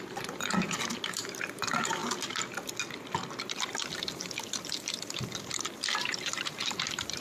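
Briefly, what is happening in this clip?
Liquid being poured and splashing in a container, with many small clicks and knocks. A few sharp knocks come first.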